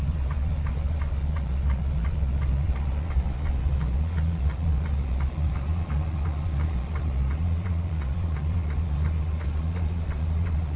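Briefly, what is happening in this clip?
Semi-truck diesel engine idling with a steady, ticking clatter.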